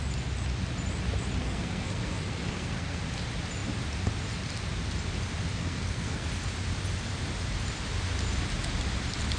Soundscapes > Nature
Leaves Skittering on asphalt street mixdown 9 5 2025
A very peaceful soundscape of a very very quiet small Illinois town during the middle of the day. Quiet except for the melancholy sound of dry, autumn leaves skipping and hopping down the middle of the street. I find soundscapes like this an instant way to reduce stress, and, an instant way to be transported back to our wonderful, innocent childhoods; childhoods filled with playing with the neighborhood kids until the street-light came on - or until your Mother called you home for supper, whichever came first! Enjoy Sound Devices 702 Microphones: a pair of Sennheiser MKH 416s arranged in XY configuration. Record Date: Friday September 5 2025.
Field-recording, Forest, Leaves, Peacefull, Wind, Woods